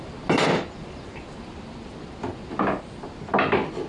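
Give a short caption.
Metal telescopic drawer runner being taken apart and handled.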